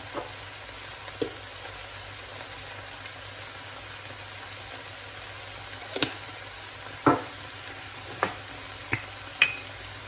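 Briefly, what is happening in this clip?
Chopped vegetables frying in a non-stick pan, a steady gentle sizzle.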